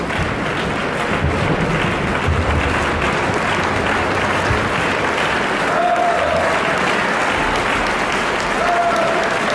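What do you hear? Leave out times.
Large theatre audience applauding steadily in a reverberant hall, welcoming the conductor and orchestra, with a few short calls from the crowd rising above the clapping.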